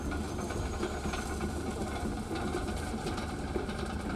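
Heavy mining machinery running at an open-cut coal mine: a steady low diesel engine drone with a dense clattering, rumbling noise over it.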